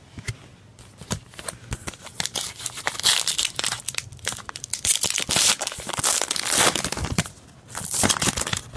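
Foil trading card pack wrapper being torn open and crinkled by hand. A run of crackling rips starts about one and a half seconds in, breaks off briefly near the end, then comes back.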